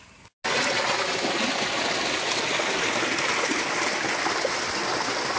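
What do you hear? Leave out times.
Tubewell outlet gushing a heavy stream of pumped water into a concrete basin, a loud steady rush of falling water.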